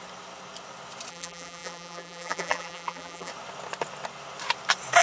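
Light clicks and rattles of a capacitor being fastened to a hardboard crossover board with a plastic cable tie and side-cutting pliers, with a sharper click and a short falling squeak near the end.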